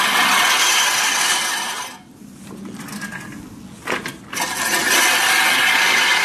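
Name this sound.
reel mower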